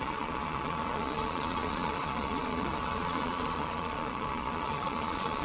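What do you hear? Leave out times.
Wood lathe running steadily with a constant high hum, while a turning chisel shaves a spinning pine blank.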